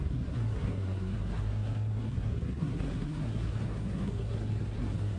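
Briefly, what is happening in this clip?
A loud, steady low rumble with indistinct voices, no words clear enough to make out.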